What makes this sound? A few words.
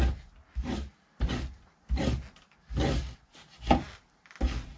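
fleshing knife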